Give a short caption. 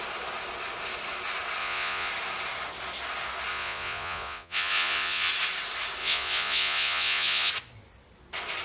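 Airbrush spraying paint.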